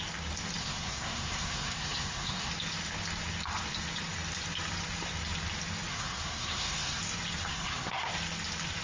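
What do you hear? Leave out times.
Turmeric-marinated chicken pieces frying in hot oil in a non-stick wok, a steady soft sizzle. Three sharp clicks of a metal spoon against the pan as more pieces go in.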